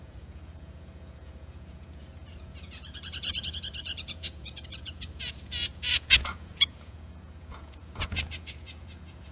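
Small bird calling at a backyard feeder: a rapid run of high notes about two and a half seconds in, then scattered sharp calls with a couple of loud clicks, and a short burst of calls near the end, over a steady low hum.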